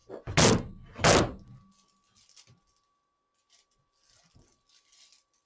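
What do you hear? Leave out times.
Heavy thumps from handling a whisk broom while its handle is being wrapped tight with string.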